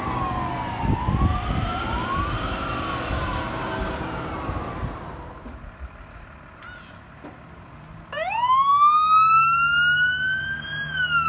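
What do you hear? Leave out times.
Fire engine siren wailing in slow rising and falling sweeps, with the truck's engine rumbling as it passes.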